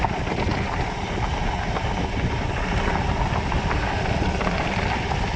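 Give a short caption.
Wind rushing over an action camera's microphone on a mountain bike riding fast down dirt singletrack, mixed with tyre and bike noise from the trail.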